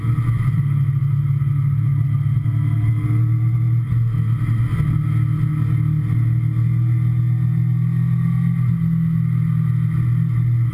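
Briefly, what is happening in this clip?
Kawasaki ZX-6R sport bike's inline-four engine running under way at steady mid revs, its note dipping and climbing again several times as the throttle is eased and opened through the bends, with wind rushing past.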